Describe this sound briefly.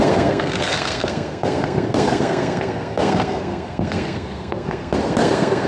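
Aerial fireworks going off.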